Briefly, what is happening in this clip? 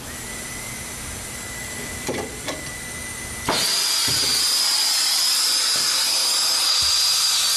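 Air-acetylene torch: first a quieter hiss with a faint steady whistle and a couple of small clicks.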